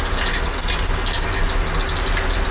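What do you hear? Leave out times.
Cooking oil in a frying pan crackling with scattered irregular pops as wet peeled boiled eggs are laid into it by hand.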